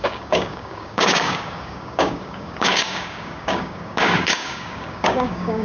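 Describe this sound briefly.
Pneumatic nail gun firing nails into wooden boards.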